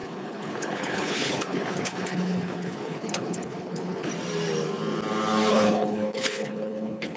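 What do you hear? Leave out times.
A motor vehicle engine running.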